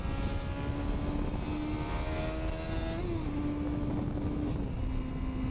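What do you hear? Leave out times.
Honda CBR400RR's 400cc inline-four engine under way at road speed, heard from a helmet camera with heavy wind rush on the microphone.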